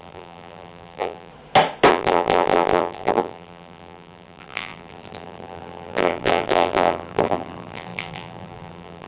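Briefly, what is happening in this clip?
Hammer blows driving fasteners into the plywood of a rabbit nesting box.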